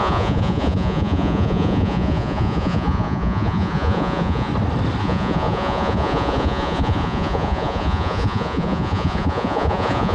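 Wind buffeting the camera microphone over the Yamaha Ténéré 250's single-cylinder four-stroke engine as the motorcycle rides a dirt track. The wind rumble is the loudest sound, and the engine note rises and falls near the start and again about nine seconds in.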